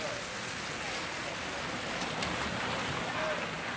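Steady outdoor background noise with faint, indistinct voices in the distance and a few faint clicks.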